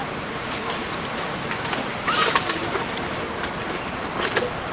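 A short, clear animal call right at the start, then a few faint chirps and clicks over a steady outdoor hiss.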